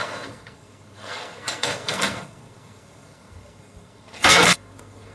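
Metal baking tray being slid out of an oven, scraping over the rack in several short strokes. About four seconds in comes a short, much louder clunk.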